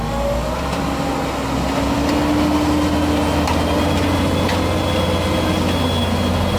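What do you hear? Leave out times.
Fendt 724 Vario tractor's diesel engine working under load while pulling a plough, its note rising and falling in pitch several times.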